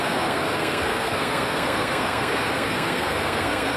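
River waterfall rushing steadily, with whitewater pouring over a rock ledge into a churning pool.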